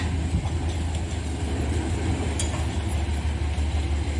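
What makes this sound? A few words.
engine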